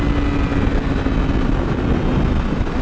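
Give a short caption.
Sport motorcycle engine accelerating hard.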